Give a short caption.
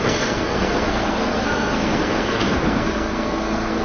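NYC Subway R46 train running on the rails, a steady rumble with a constant low hum.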